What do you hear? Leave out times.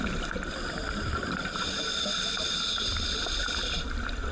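Scuba diver breathing through a regulator underwater.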